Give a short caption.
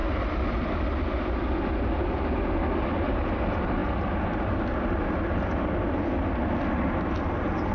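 Airbus A330-743L Beluga XL's twin Rolls-Royce Trent 700 turbofans at takeoff power.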